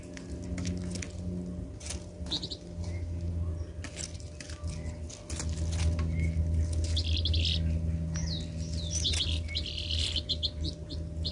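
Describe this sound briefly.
Helmeted guineafowl pecking at fruit on a stone slab: many sharp taps of its beak on the stone.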